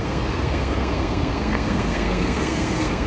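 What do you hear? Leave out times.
Steady low rumble of street traffic.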